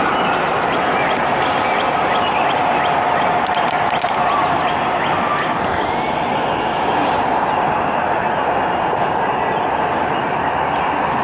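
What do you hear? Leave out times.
A mixed freight train rolling away into the distance: a steady rumble of wheels on rail.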